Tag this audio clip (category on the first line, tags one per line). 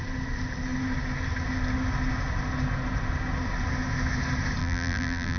Soundscapes > Nature
raspberry-pi
nature
natural-soundscape
modified-soundscape
artistic-intervention
alice-holt-forest
data-to-sound
field-recording
phenological-recording
weather-data
Dendrophone
sound-installation
soundscape